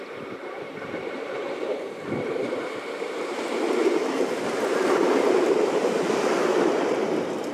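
ÖBB class 5047 diesel railcars, a two-car set, running past close by. The engine and the wheels on the rails build up as the train approaches, are loudest as it passes beneath, and ease off a little near the end as it moves away.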